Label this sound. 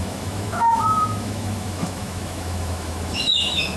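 bird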